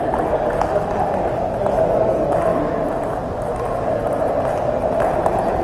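Echoing sports-hall background: a steady, indistinct murmur of voices with a few faint, sharp clicks of table tennis balls striking paddles and tables.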